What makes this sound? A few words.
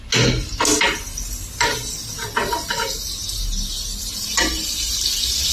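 kitchen tongs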